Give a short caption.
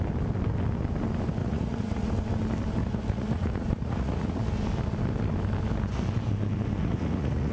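DJI Phantom 2 quadcopter's four electric motors and propellers humming steadily, heard up close from the camera mounted on the drone, mixed with wind noise on the microphone.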